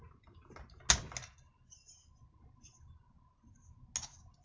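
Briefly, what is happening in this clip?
Light, irregular clicking and ticking of a hand tool on the cylinder screws of a small brushcutter engine as they are tightened in a diagonal pattern, with a few sharper metal clicks.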